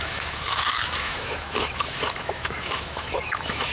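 Biting into a crisp water apple: a loud crunch about a second in, then chewing with small crunches and clicks.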